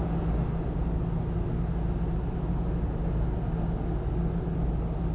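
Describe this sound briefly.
Steady loud rumble and roar of the berthed ferry Hamayu's engines and machinery running.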